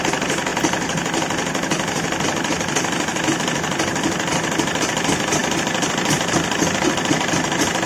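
Domestic straight-stitch sewing machine running steadily, its needle stitching a seam in a blouse sleeve with a fast, even rhythm of stitches.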